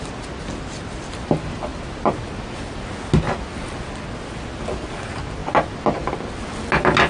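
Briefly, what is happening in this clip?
A cotton pad rubbing over a small plastic pump valve plate, wiping off dark combustion residue.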